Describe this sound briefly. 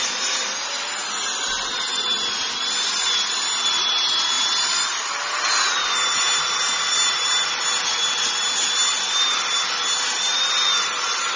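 Electric drill spinning an abrasive wheel brush against carved wood, cleaning out the carved design: a steady motor whine over a scrubbing hiss. The motor's pitch dips and recovers several times as it takes load.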